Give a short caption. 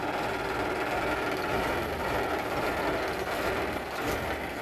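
Powertrac 439 Plus tractor's three-cylinder diesel engine running under load while it pulls a tine cultivator through soil, with a steady mechanical clatter and rattling.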